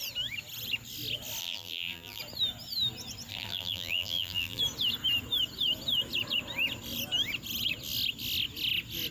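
Towa-towa (chestnut-bellied seed finch) singing a fast string of short, sweeping whistled notes, about four a second at its busiest, thinning out near the end.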